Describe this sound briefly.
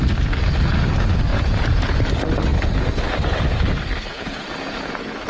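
Wind buffeting the action camera's microphone as a mountain bike rolls along a rocky desert trail, with many small clicks and rattles from tyres and bike.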